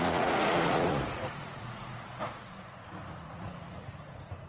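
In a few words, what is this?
car engine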